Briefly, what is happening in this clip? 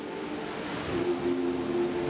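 Steady rushing ambient noise of a large mall display hall, with faint steady low tones beneath it.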